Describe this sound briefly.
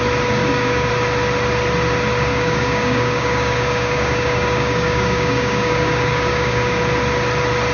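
Steady electric machine hum with a constant high-pitched whine over it and a light hiss, unchanging throughout.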